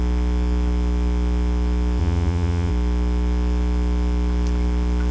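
Steady electrical mains hum, a low, unchanging buzz with its overtones.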